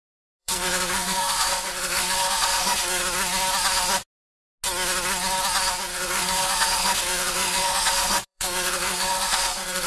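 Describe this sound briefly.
A fly buzzing in flight: a steady droning buzz whose pitch wavers slightly. It cuts off into dead silence several times.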